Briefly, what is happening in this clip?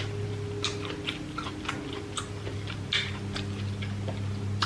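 Close-miked chewing of soft deshelled seafood.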